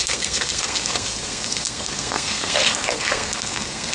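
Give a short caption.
Gyoza frying on a multi-griddle over a cassette gas stove: a steady sizzle with many small crackles of spitting oil as the winged skin crisps, cooked without water or lid. A spatula scrapes under the gyoza to lift them from the pan.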